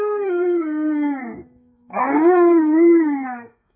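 Alaskan Malamute howling: two long howls with a short break between them, the first sliding slowly down in pitch, the second wavering up and down.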